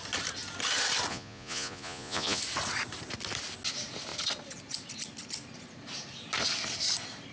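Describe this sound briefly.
Handling noise: irregular clicks and taps with short rustles of paper.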